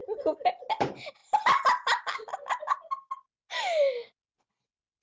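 A girl laughing hard in rapid bursts, ending about three and a half seconds in with a high-pitched squeal that falls in pitch, after which the sound cuts off.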